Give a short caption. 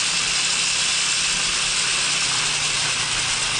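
Honda Freeway 250 cc scooter being ridden, its single-cylinder engine running under steady wind and road noise on the microphone.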